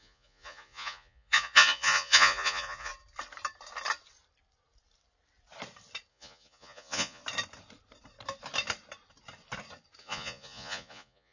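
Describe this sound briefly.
Metal tent poles clinking and rattling against each other as they are handled in a sack. The sound comes in bursts with short pauses.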